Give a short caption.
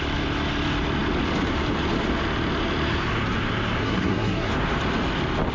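Honda Super Cub C125's single-cylinder four-stroke engine and exhaust while riding, over a steady rush of noise.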